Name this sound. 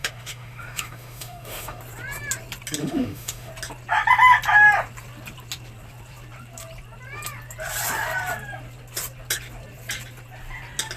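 rooster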